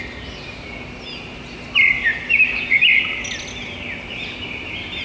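Small birds chirping and calling in the background, with a louder run of sharp chirps about halfway through.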